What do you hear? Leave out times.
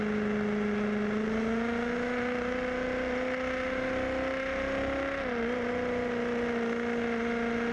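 HPI Baja 5B SS RC buggy's small two-stroke petrol engine, heard from on board, running steadily at speed. Its pitch rises a little.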